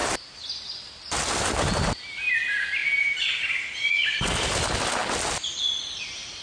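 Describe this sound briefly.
Three bursts of rapid automatic gunfire.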